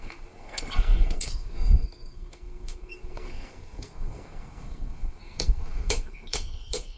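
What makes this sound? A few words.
hammer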